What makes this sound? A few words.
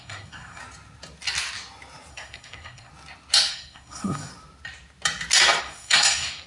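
drain plug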